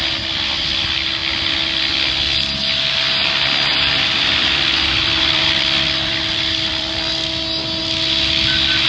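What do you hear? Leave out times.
Electric Synergy 766 RC helicopter in flight: a steady motor whine under the rushing swish of its rotor blades. The sound swells and fades as it manoeuvres.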